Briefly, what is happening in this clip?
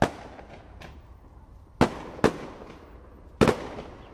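Gunfire: a long run of single sharp shots, some in quick pairs and clusters, at irregular spacing.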